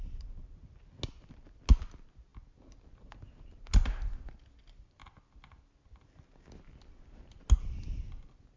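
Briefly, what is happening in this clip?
Irregular plastic clicks and knocks from a screwdriver prying and poking at a wireless mouse's plastic shell, with handling rubs in between and a few sharper, louder knocks.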